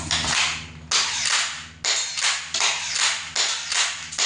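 Electric-powered toy M1911 foam-dart pistol firing round after round, its plastic slide cycling with each shot: a string of sharp clacks, about two or three a second.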